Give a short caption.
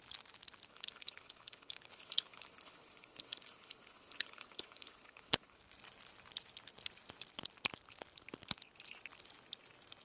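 Graupel mixed with snow pattering down, with many small pellets ticking irregularly as they strike.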